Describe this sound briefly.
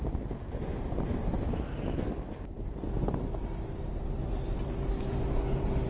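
Steady low rumble of the car ferry Kaleetan's engines, mixed with wind buffeting the microphone on the open deck.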